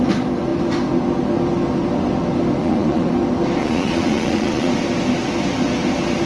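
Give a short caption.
Steady mechanical drone of a commercial kitchen's extraction hood fan and burners, with a few light clinks of pots and utensils.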